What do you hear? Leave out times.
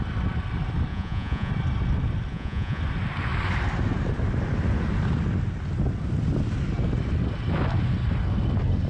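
Boda boda motorcycle taxi on the move: engine running under heavy wind rumble on the microphone.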